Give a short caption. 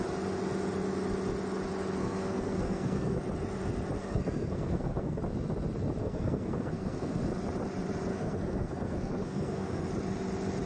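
Refrigeration condensing unit running: a 13 HP Copeland compressor humming steadily under the rush of air from its two condenser fans.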